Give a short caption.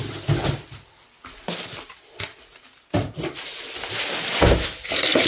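Plastic bubble wrap being unwrapped by hand, crinkling and rustling with scattered sharp crackles.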